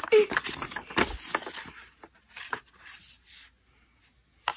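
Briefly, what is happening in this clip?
Paper rustling and crinkling as a folded paper leaflet is handled and its pages are flipped open, coming in irregular bursts with short pauses and a few sharp clicks.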